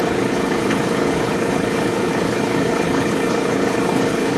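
Steady, unchanging hum of running laboratory equipment, with a constant mid-pitched drone.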